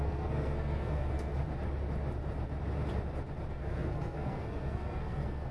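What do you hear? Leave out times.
KiHa 185 series diesel railcar under way, heard from inside the passenger car: a steady low engine drone with running noise.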